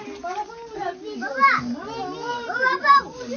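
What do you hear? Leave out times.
Young children's voices talking and calling out, with several high, rising-and-falling cries.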